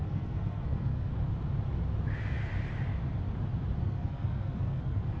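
Steady low rumble, with a short breathy exhale about every three seconds as she curls up in a chest lift: two breaths, one a couple of seconds in and one near the end.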